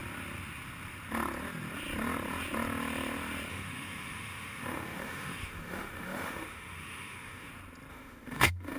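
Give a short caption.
Dirt bike engine being ridden on a trail, its pitch rising and falling as the throttle opens and closes, with a few sharp knocks.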